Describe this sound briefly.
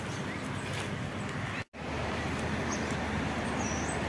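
Steady hum of road traffic and parked-car surroundings.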